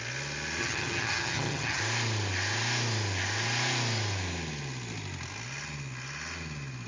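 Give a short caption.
Ford Ranger's turbocharged four-cylinder diesel engine, with its cylinder head freshly rebuilt, revved by hand at the throttle lever under the hood.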